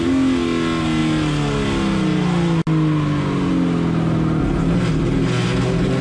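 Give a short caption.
Race car engine running hard, its pitch climbing and falling back several times as it accelerates and lifts.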